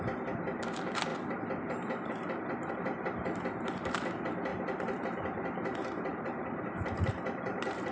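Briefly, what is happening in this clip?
Plastic windmill cube puzzle being turned by hand, its layers clicking and clacking irregularly over a steady background hum.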